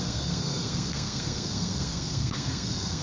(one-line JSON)
{"title": "玫瑰公園, Banqiao Dist., New Taipei City - walking in the Park", "date": "2011-06-22 17:33:00", "description": "walking in the Park, Children Playground, Basketball court\nSony Hi-MD MZ-RH1 +Sony ECM-MS907", "latitude": "25.02", "longitude": "121.46", "altitude": "14", "timezone": "Asia/Taipei"}